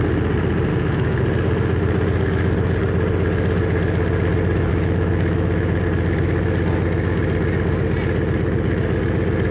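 Vultee V-1A's single radial aero engine running steadily at low power as the plane taxis, its propeller turning.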